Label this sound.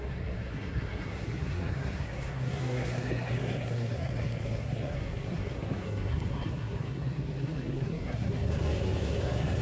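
traffic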